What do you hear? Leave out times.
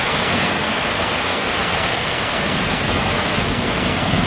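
Thunderstorm.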